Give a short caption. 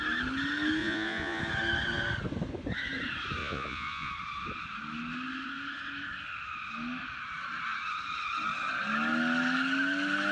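BMW E36 sedan drifting.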